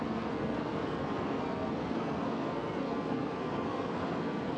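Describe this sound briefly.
Tohoku Shinkansen trains at a station platform. First, an E2 series train moves past with high squealing tones over its running noise.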